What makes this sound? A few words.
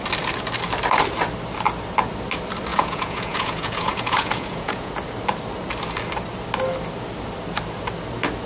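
screwdriver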